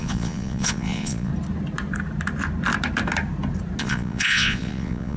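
Keys jangling and clicking against the chrome key-locked fuel cap of a Kawasaki Zephyr 1100 as it is unlocked and opened: a string of sharp metallic clicks, then one short, louder rasp about four seconds in. The bike's air-cooled inline-four idles steadily underneath.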